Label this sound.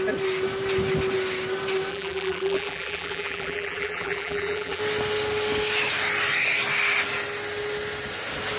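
vacuum cleaner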